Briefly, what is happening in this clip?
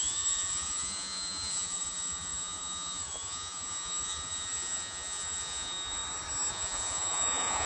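Electric motor and propeller of a Twisted Hobbys Turbo Crack Beaver RC foam plane whining in flight.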